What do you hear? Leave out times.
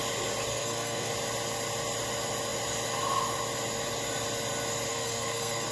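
Steady machinery hum and hiss with several unchanging tones, the constant background of running machinery in a machine shop.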